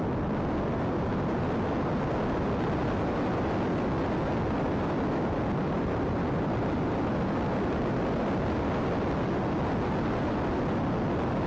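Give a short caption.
Loud, steady rush of wind over the microphone of an action camera riding on a Multiplex EasyStar RC model plane in flight.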